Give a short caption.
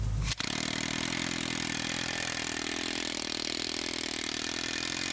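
Quasiturbine QT.6LSC compressed-air motor running a chainsaw through logs, its pitch sagging and rising as the chain bites into the wood.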